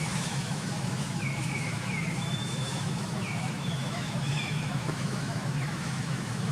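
Steady outdoor forest background with a constant low hum, and several short, thin, high chirping calls scattered through it.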